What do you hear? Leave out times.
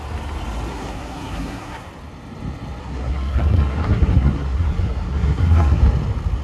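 Land Rover LR4 driving off-road: a low, uneven engine and drivetrain rumble.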